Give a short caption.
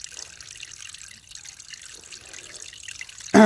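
Running stream water trickling faintly and steadily.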